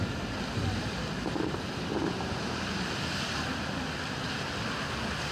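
Water jets of the Bellagio fountain show spraying and splashing onto the lake, a steady rushing hiss, with wind buffeting the phone's microphone.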